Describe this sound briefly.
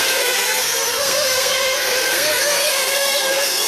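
Several 1/8-scale 4x4 off-road RC buggies' small two-stroke nitro engines buzzing together, their overlapping high whines rising and falling as the cars accelerate and lift off through the corners.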